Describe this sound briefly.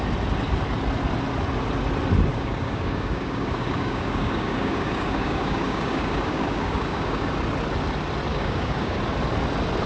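Scania G480's inline-six diesel engine idling steadily, heard from beside the truck.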